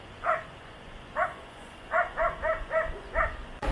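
A dog barking repeatedly: short, high-pitched barks, two spaced apart and then a quick run of four before a last one, about seven in all.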